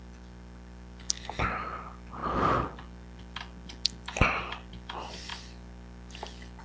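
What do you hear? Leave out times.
A person's breaths and sighs close to the microphone.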